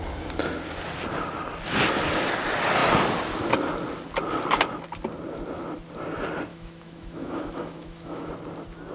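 Wind rushing through the bush, swelling for a couple of seconds about one and a half seconds in, with a few sharp clicks and rustles.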